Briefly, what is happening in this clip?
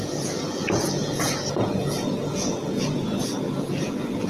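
Metal spoon stirring and scraping a crumbly rice-flour mixture in a metal pan.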